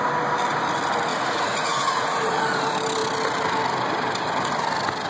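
A steady rush of vehicle noise, with a faint whine that wavers slightly in pitch.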